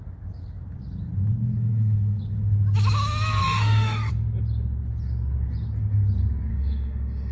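An animal call: one wavering, bleat-like call about a second long near the middle, over a low steady hum. Faint high chirps repeat about twice a second throughout.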